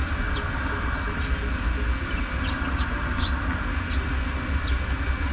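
Harbour ambience: a steady low rumble with a faint steady whine, and short, faint bird chirps about once a second.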